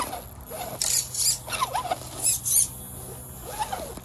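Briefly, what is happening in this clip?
Electric motor and gearbox of a 1:10 Defender-style RC crawler whining in short throttle pulses as it crawls, the pitch rising and falling several times over a faint steady hum, with light high squeaks between.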